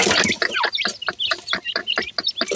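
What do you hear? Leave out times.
Francolin chicks and their mother clucking and chirping while they peck in a basin of dry soil.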